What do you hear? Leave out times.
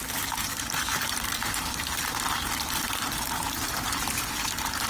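Dozens of Brood X periodical cicada nymphs crawling over one another, first giving faint scattered scratches and ticks of their claws on a stainless steel bowl.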